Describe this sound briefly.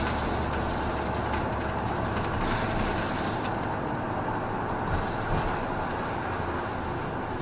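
City bus heard from inside at the front while driving: a steady engine drone with tyre and road noise.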